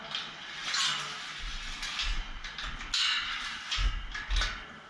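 Metal clinks and rattles of a wrench and sprocket against a bicycle rear hub as it is adjusted by hand, with sharper clicks about one second and three seconds in.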